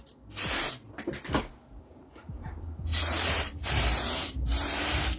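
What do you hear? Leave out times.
Aerosol can of workable fixative sprayed over a charcoal drawing in short hissing bursts. A few bursts come first.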